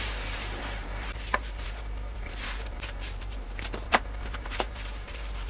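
Cloth wiping down white laminated shelf boards: soft swishing strokes, with about four light clicks and knocks as the boards are handled, over a steady low hum.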